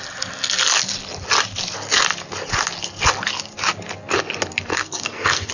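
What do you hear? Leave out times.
Close-up biting and chewing of crispy battered fried chicken skin: a dense, irregular run of sharp crunches.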